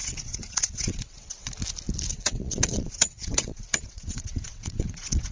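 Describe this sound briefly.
Dry straw crackling and rustling under a kneeling worker, with many irregular sharp clicks as he handles pump-cable wires and a roll of insulation tape.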